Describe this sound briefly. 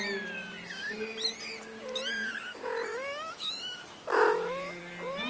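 One-month-old kittens mewing over and over: short, high-pitched calls that rise and fall, several overlapping.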